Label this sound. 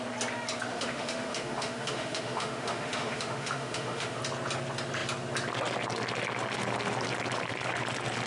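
oven timer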